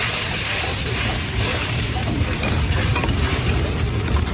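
A steel ladle stirring Manchurian sauce in a hot iron wok. The sauce sizzles loudly right at the start and then settles to a steady sizzle, over a continuous low rumble.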